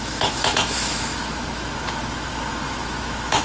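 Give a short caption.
About six sharp clicks, irregularly spaced.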